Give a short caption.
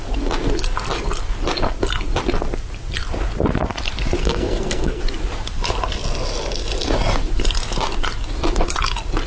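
A block of frozen shaved ice being bitten and chewed, crunching in the mouth in many irregular sharp crunches.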